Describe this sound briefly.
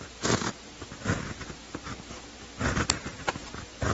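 Fine-tipped pen writing in white ink on black paper: faint, scratchy pen strokes in short, irregular bursts as each character is formed, with brief pauses between strokes.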